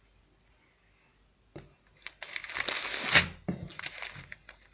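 Clear plastic bag of fennel seeds crinkling as a hand picks it up and turns it over. It starts about two seconds in, is loudest a little past the middle, and trails off into a few lighter rustles near the end.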